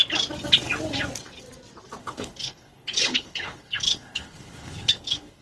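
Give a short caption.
Short chirps and calls of small aviary finches, including Gouldian finches.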